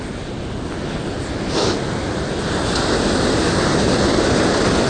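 Ocean surf breaking and washing up a dark sand beach, a steady rush that swells louder in the second half as a wave comes in. A brief scuff about two seconds in.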